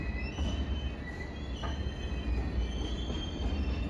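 Freight wagons rolling slowly past, their wheels squealing on the rails in several high, wavering tones over a steady low rumble.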